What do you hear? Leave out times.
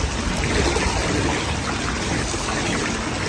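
Steady rush of running water, an even hiss with no distinct events.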